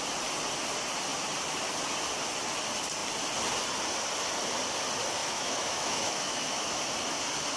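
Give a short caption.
Steady hiss of heavy rain falling.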